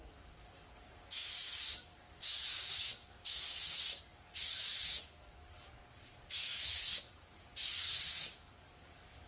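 Air-driven gravity-feed paint spray gun hissing in six short bursts, one per pass, laying a light first coat of urethane automotive paint that is meant to dry tacky for the next coats. A low steady rumble runs underneath.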